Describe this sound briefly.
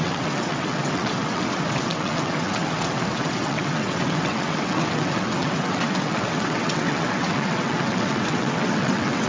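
A pot of budae jjigae (Korean army stew) simmering on a portable gas burner: a steady bubbling with scattered small pops.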